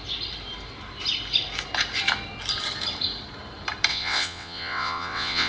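WS-215 inverter stick welder giving a high-pitched squeal with crackling and clicks as the electrode is touched to the work, heard played back through a phone. No welding current comes out, only the very loud squeal, which the repairer likens to the oscillator circuit misbehaving.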